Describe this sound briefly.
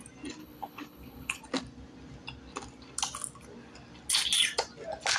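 A person biting into a piece of crunchy deep-fried battered turtle, with a loud crunch at the bite. Close-up chewing follows.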